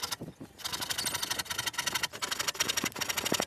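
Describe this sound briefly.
Hand saw cutting through marine plywood in quick back-and-forth strokes. The sawing runs in long spells broken by a few short pauses.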